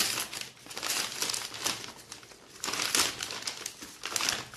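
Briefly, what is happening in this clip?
Heavy brown paper mailer bag crinkling and rustling in irregular bursts as hands squeeze it and pull it open off the cardboard box inside.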